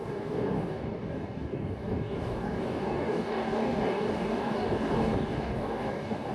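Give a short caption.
Steam-hauled passenger train running along the track.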